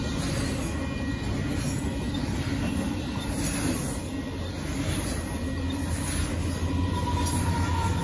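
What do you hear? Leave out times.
Union Pacific intermodal freight train's cars rolling past at speed: a loud, steady rumble of steel wheels on the rails.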